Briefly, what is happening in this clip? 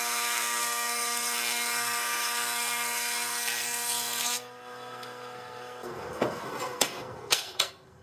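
Jointer running with a steady whine and a planing hiss as a board is fed across the cutterhead.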